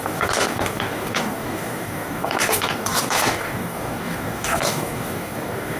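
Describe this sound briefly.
Ajinomoto Steam Me plastic cooking pouch crinkling as it is handled and turned over, in a string of short rustles.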